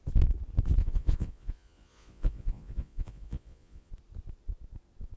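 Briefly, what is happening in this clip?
Irregular low thumps and rubbing, the handling noise of a handheld phone's microphone as it is moved about.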